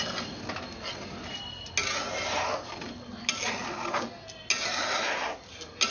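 Metal spoon stirring cooked dal in an aluminium kadai, scraping against the pan in about five strokes, with a few sharp clinks of metal on metal.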